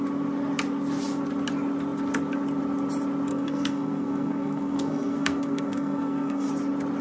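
Scattered light clicks and taps of a wooden spoon against a metal baking tray as thick chickpea-flour batter is spread, over a steady hum.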